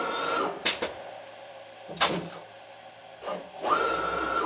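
CNC lathe with a 4-position turret running its program: a motor whine that rises, holds for under a second and falls back, at the start and again near the end, with two sharp clacks in between.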